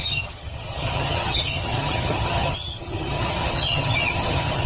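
Cooling fans of a freshly powered-on Sooway SW200 3D printer running with a steady hiss and a thin, steady high whine. Parrots chirp now and then in the background.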